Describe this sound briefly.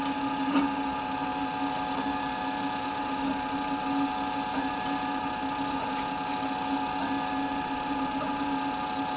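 Stepper motors of a homemade 3D printer whining as the print head and gantry move. The steady tones shift in pitch in steps as the moves change speed.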